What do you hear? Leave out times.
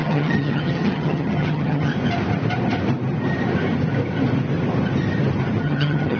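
Park toy train running along its track, heard from on board: a steady, unbroken rumble and rattle of the moving carriages on the rails.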